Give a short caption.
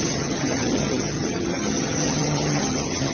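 Several race car engines running together, their pitch rising and falling again and again as the cars accelerate and back off around the track.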